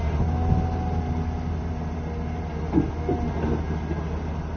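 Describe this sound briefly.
Diesel engines of an excavator and a dump truck running steadily while the excavator digs and loads soil.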